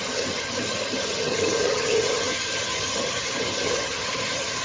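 Chopped onion and carrot sautéing in oil in a pot on the stove, a steady sizzle.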